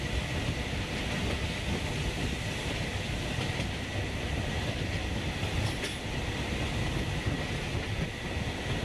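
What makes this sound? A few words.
train wheels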